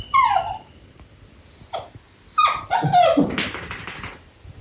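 Labrador puppy whining and whimpering: a short falling cry about half a second in, then a run of falling whines from about two and a half seconds in, one sliding down long and low. The whining is the puppy's plea to be let up onto the bed.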